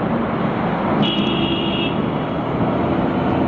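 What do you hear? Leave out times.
Loud, steady city street traffic noise.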